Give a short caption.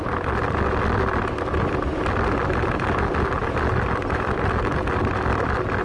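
Wind rumble on the microphone and tyre noise from a bicycle being ridden on a gravel path.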